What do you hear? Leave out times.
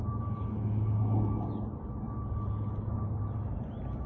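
A steady low mechanical hum with a faint, steady high whine above it, over a background haze of noise.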